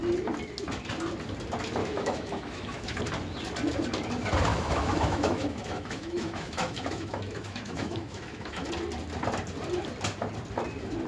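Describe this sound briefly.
A flock of domestic pigeons cooing steadily, many short overlapping coos, with scattered clicks and a few noisy bursts of wing flapping.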